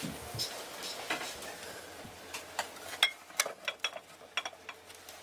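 Glass jars clinking and knocking against each other as they are handled and moved about on a shelf. It is a scatter of sharp clinks, some of them briefly ringing, that come thickest in the second half, over a steady hiss.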